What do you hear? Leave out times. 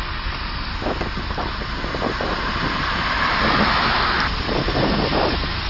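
Steady loud rushing noise with strong wind buffeting the microphone.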